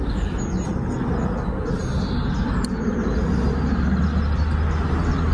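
Steady low rumbling outdoor noise with faint bird chirps above it.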